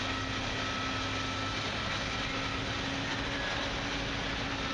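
Steady mechanical hum with a low drone and a faint held tone, unchanging in level and pitch throughout.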